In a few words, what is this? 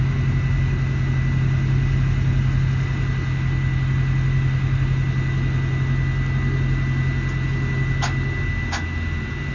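diesel locomotive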